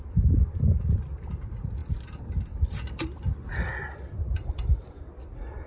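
Handling noise: scattered light clicks and clinks, like metal gear being moved, with a brief rustle about three and a half seconds in and low thumps from movement.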